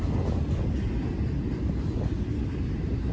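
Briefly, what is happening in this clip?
CSX double-stack intermodal freight cars rolling past at close range: a steady heavy rumble of steel wheels on the rails.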